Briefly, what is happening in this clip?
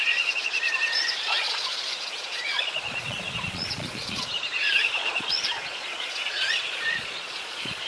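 A chorus of small birds singing and calling, many rapid trills and short chirps overlapping, with a few low rumbles now and then.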